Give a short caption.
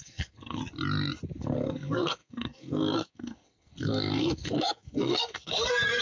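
Domestic pigs grunting and squealing in many short, closely spaced calls.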